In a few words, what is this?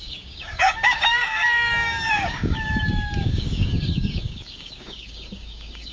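rooster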